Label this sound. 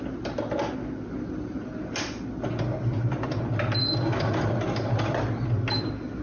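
sewing machine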